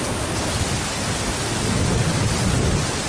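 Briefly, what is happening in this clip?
Steady hiss with several swells of low rumble.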